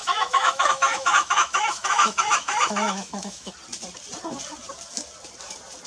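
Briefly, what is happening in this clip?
A flock of chickens clucking and calling as they forage, with many sharp clicks throughout.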